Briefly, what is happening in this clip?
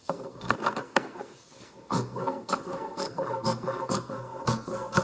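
Scissors cutting through velvet fabric on a wooden table: a dense crunchy rasping of blades through the thick pile.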